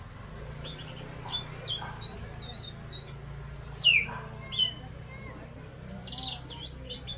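Orange-headed thrush singing loudly in short phrases of clear whistles and quick sweeping notes, with a pause midway and a fast run of notes near the end, over a low steady hum.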